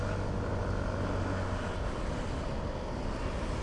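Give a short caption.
Engine of a moving road vehicle running under way over a steady rush of road noise, its pitch drifting gently up and down as speed changes.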